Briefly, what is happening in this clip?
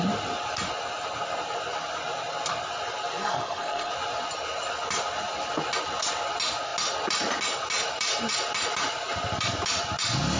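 Chipping hammer striking a freshly arc-welded steel pipe joint, knocking off slag.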